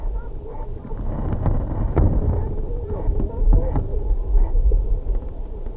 Utena, Lithuania, on tiny ice
LOM geophone on the very tiny ice at the park riverside. the ice work as membrane so you can hear speaking passengers...
Utenos apskritis, Lietuva, February 2020